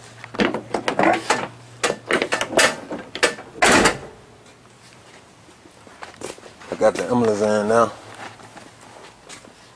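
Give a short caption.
Scattered clicks and knocks of car door handle hardware being handled and fitted into the door.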